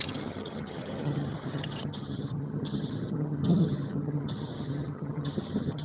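Aerosol spray paint can hissing as paint is sprayed onto a wall, in several bursts with short breaks where the nozzle is let go. Low rumbling sits underneath, loudest about halfway through.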